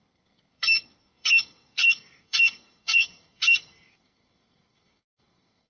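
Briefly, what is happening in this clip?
Grey francolin calling.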